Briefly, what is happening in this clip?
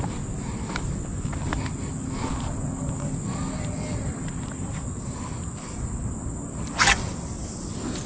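Insects droning in a steady, high-pitched chorus.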